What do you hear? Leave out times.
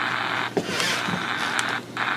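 Grundig E Traveller VII portable radio hissing static from its small speaker while it is tuned through the band.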